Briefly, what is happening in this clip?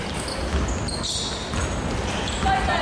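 Basketball game in a large, echoing sports hall.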